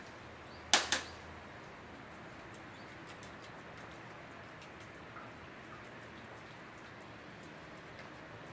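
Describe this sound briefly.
A spatula stirring custard in a stainless steel bowl. The stirring is mostly faint under a steady hiss.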